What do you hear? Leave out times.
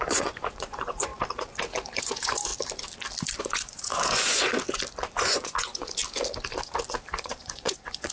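Close-miked eating of a crisp-crusted pastry filled with purple glutinous rice.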